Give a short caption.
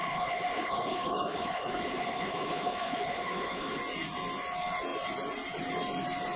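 Cam grinder finish-grinding a main journal of a Viper V10 camshaft: the wheel runs steadily against the turning journal under flowing coolant, a constant whine over a hiss.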